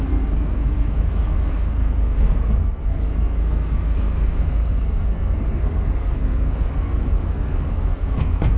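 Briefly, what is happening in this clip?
Steady low rumble of a car's engine and tyres on the road, heard from inside the cabin while driving.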